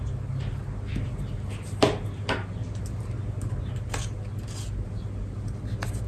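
Paper strips being handled and pressed flat onto card by hand: faint rustling and a few soft taps, the sharpest about one and a half seconds in, over a steady low hum.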